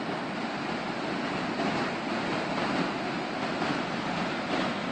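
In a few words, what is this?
river weir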